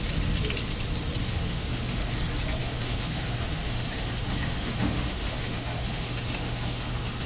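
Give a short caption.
Heavy thunderstorm rain pouring down steadily, an even hiss of downpour with a low steady hum beneath it.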